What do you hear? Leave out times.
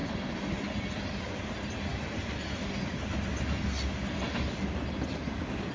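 Freight cars of a mixed freight train (covered hoppers, a boxcar, tank cars) rolling past close by: a steady rolling noise of steel wheels on the rails.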